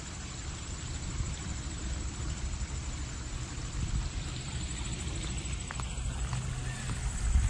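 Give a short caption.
Outdoor background sound.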